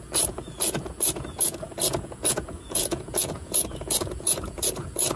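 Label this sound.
ratchet wrench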